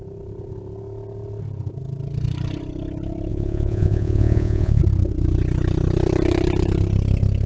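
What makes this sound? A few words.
engine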